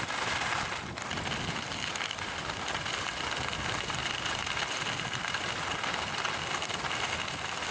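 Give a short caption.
Wind rushing over the camera microphone during a downhill ski run, with the steady hiss and scrape of skis sliding on packed snow.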